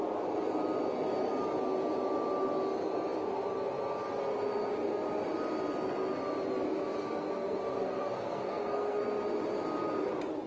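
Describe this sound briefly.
Kirby Heritage 2 vacuum with its Rug Renovator shampoo attachment running steadily, a motor whine over a rushing of air.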